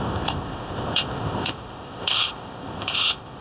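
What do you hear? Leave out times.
Single-action revolvers being cocked and worked for comparison, a series of sharp metal clicks from the hammers and actions.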